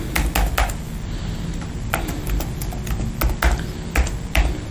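Computer keyboard being typed on: about ten sharp key clicks in uneven bursts, a few quick presses near the start and more spread through the middle and later part.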